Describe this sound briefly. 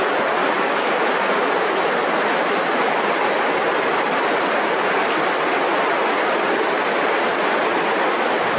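Mountain river running: a steady, even rush of water.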